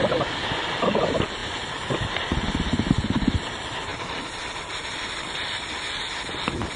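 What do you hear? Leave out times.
Gas torch flame hissing steadily as it heats a bent steel slide so it can be straightened.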